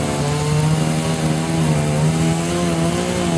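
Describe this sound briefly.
Chainsaw cutting into a palm trunk.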